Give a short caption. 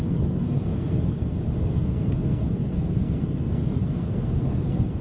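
Steady low roar of a jet airliner cabin while descending on approach: engine and airflow noise heard from a window seat over the wing.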